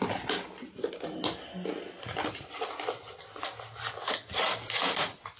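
Fingers picking at and peeling the plastic wrap off a trading card deck box: scattered small clicks and crinkles, with a louder run of tearing and crinkling about four and a half seconds in.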